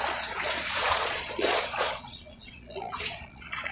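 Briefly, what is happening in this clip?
Sea water lapping and sloshing against a wooden boat's hull.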